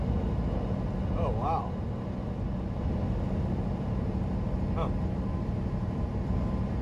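Semi-truck cruising at highway speed, heard inside the cab: a steady engine drone and road noise with a constant low hum.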